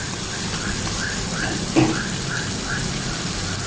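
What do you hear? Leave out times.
Shredded banana blossom simmering in coconut milk in a wok, a steady sizzle, with a wooden spatula stirring through it. A few short knocks and clatters break in.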